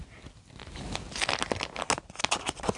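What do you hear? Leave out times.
Plastic crinkling and small clicks as photocards and their plastic sleeves are handled and slid into a binder.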